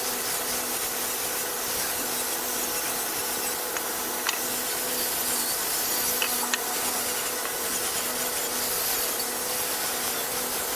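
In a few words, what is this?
power tool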